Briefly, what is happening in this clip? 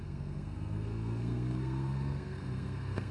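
Motorcycle engine accelerating out of a bend.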